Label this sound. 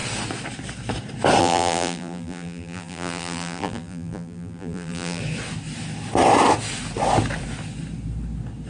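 embroidery hoop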